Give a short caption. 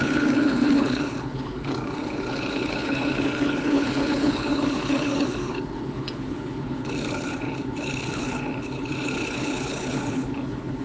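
Wood lathe running with a steady motor hum while a skew chisel cuts the spinning juniper spatula blank, the cutting noise swelling with each pass and easing between passes.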